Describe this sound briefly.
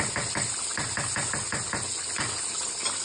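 Beef rendang with potatoes simmering uncovered in a wok, a steady bubbling hiss as the coconut sauce cooks down.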